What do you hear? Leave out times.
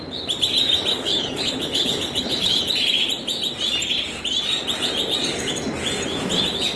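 Many Timbrado Español canaries chirping and calling in their breeding cages: a dense, unbroken stream of quick high notes.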